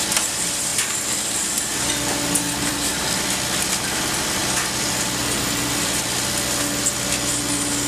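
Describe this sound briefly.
Liebherr R 950 demolition excavator's diesel engine running steadily under a continuous hiss, with scattered crackling and clattering of breaking concrete and falling debris.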